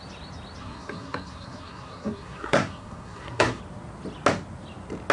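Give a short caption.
A hammer striking the wooden frame of a prehung exterior door.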